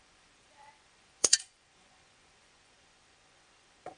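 Daisy PowerLine 901 pneumatic air rifle firing one pellet: a sharp double crack about one and a half seconds in, with a faint short squeak just before it and a light click near the end.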